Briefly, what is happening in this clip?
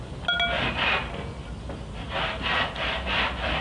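Close-up chewing.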